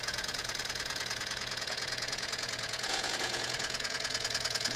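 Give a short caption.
Homemade tin-can Stirling engine running, its wire crank and linkage turning with a fast, steady mechanical clatter.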